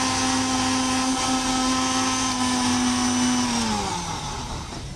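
Sujata electric blender running steadily at full speed on a jar of mango milkshake, then switched off about four seconds in, its motor pitch falling as it winds down.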